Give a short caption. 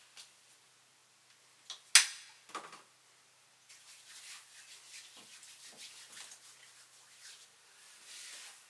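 Sharp clicks and knocks of a door and a bathroom cabinet being handled.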